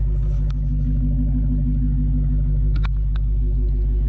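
2020 Dodge Charger Daytona Hellcat's supercharged 6.2-litre HEMI V8 idling steadily and loud, heard up close. A few sharp clicks, once about a second in and a quick cluster about three seconds in.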